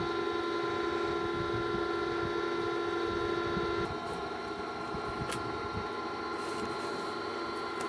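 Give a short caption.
Crane's motor running steadily as it hoists a heavy old marine diesel engine out of a boat, with a steady machine whine.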